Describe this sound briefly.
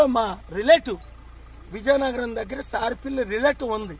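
A steady, high-pitched chorus of crickets under a man talking in short bursts.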